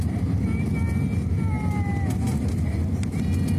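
Steady low cabin roar of an Airbus A320-family airliner on approach for landing: engines and rushing airflow as heard from a window seat inside the cabin.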